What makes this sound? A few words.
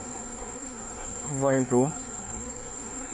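high whine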